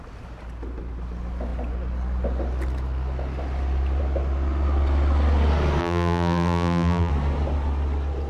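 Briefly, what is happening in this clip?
A motor running with a steady low rumble.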